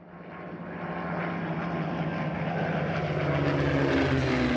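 Propeller aircraft engine drone fading in from silence and growing louder, a steady low hum under a broad rushing noise, its pitch shifting about four seconds in.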